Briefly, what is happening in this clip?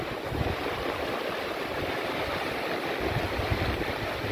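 Floodwater running steadily over a street and plaza.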